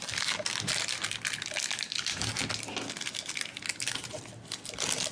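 Foil blind-bag wrapper being crinkled and torn open by hand, a dense run of crackles that stops just before the end.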